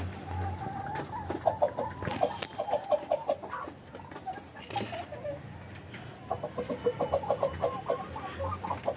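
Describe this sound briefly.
A flock of desi hens clucking, with two long runs of rapid clucks.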